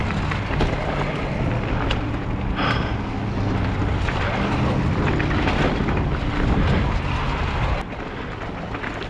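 Mountain bike riding down a rocky trail heard from a bike-mounted action camera: wind rushing over the microphone, with the tyres rolling over rock and the bike rattling in short clicks. The rush drops off suddenly about seven and a half seconds in.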